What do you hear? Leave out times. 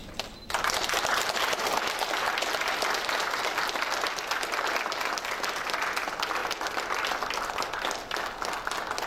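Audience applauding.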